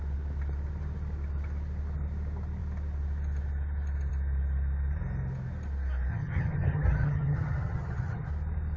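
Lifted off-road 4x4's engine running at low revs as it crawls through snow, with a brief rise in revs about six and a half seconds in before it settles back to a steady drone.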